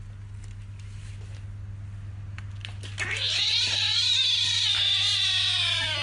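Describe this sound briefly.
A kitten meowing loudly while begging for food.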